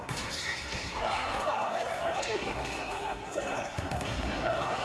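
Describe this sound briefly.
Futsal ball being kicked and bouncing on a sports-hall floor during play. Voices call out across the hall, and everything rings with the hall's echo.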